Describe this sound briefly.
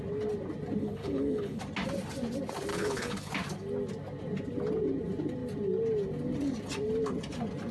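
Horseman pouter pigeon cooing over and over in short rolling phrases, with a few sharp clicks here and there.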